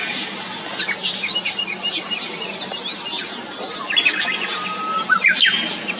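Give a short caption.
Small songbirds calling.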